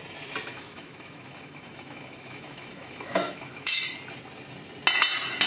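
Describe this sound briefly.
Water bubbling at the boil in a stainless steel idli steamer pot, a steady hiss throughout.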